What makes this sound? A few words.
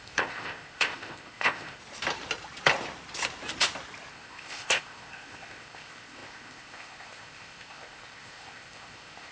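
footsteps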